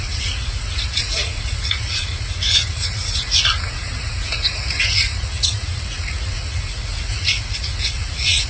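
Dog biting and chewing apple from a hand: faint, irregular crisp crunches, sometimes several in quick succession, over a low steady hum.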